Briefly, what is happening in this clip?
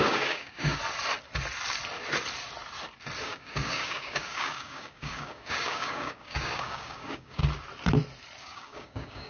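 Crinkly plastic being handled and crumpled by hand, rustling irregularly.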